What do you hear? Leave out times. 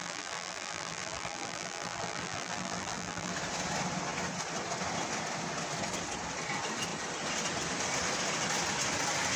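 Model railway locomotive running laps of a track layout.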